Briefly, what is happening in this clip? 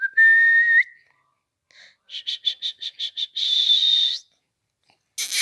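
Someone whistling.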